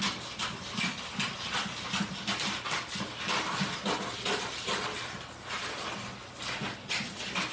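Scissors cutting through brown craft paper in a long strip: a run of crisp snips, about three a second, with a short lull around six seconds in.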